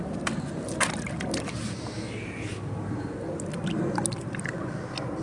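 A bucket of water holding live snakeheads is handled on wooden deck slats: scattered knocks and clicks with some sloshing, over a steady low background noise.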